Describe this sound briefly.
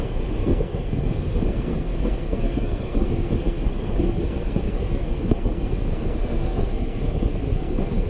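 Motorcycle running steadily at cruising speed under a dense rush of wind noise on the camera.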